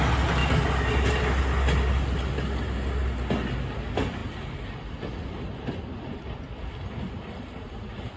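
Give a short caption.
Rail maintenance draisine (motor trolley) running past on the track: a steady low engine hum with wheels clicking over the rail joints.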